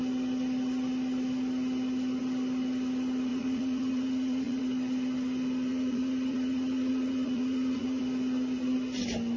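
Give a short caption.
Magic Bullet Mini Juicer MBJ50100AK, a small centrifugal juicer, running with a steady motor hum.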